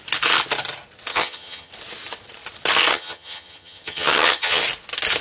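Clear plastic bubble-wrap packaging crinkling and rustling in a series of separate bursts as it is handled and pulled off a rolled package.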